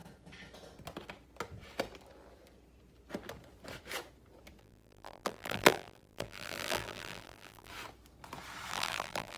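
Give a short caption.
Hard plastic blister packs of hand tools handled and shifted on a wooden floor: irregular crinkling and rustling with sharp clicks and knocks.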